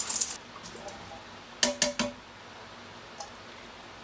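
Corn poured from a plastic bag into a pressure cooker's steel inner pot, a brief rattle in the first half-second, followed about two seconds in by three sharp knocks close together.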